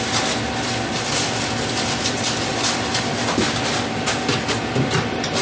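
Party decorations being handled by hand: scattered light clicks, rustles and a few soft knocks as a paper pom-pom and balloons are adjusted on a sequin backdrop, over a steady room hiss with a faint hum.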